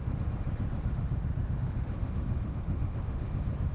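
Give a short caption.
Fishing boat's engine running steadily, a low, even rumble.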